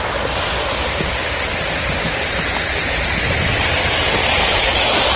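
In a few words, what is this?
running water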